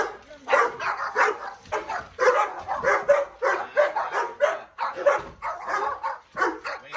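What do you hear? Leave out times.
Excited dogs barking over and over in quick succession, with some whining mixed in.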